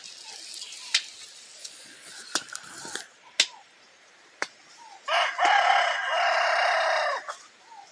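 Rooster crowing once, a single long crow of about two seconds that comes about five seconds in. It is preceded by a few sharp clicks and short, soft chicken calls.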